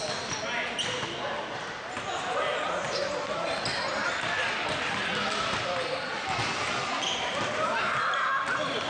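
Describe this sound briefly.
Basketballs bouncing on a hardwood gym floor, with short knocks scattered throughout, amid many players' overlapping chatter, echoing in a large gym hall.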